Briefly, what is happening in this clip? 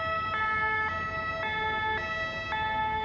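Two-tone French emergency vehicle sirens sounding, more than one at once, their alternating high and low notes overlapping out of step over low traffic noise.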